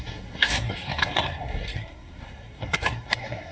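A shovel digging into soil and wood-chip mulch, with a few short scrapes and crunches over a low rumble.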